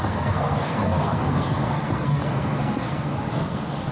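Outdoor city street ambience: a steady low rumble with no distinct events standing out.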